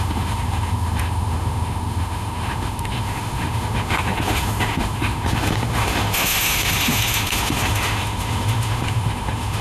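Boxing sparring: scattered soft thuds of gloved punches and feet shuffling and scuffing on a dirt floor, with a longer stretch of scraping about six to seven and a half seconds in.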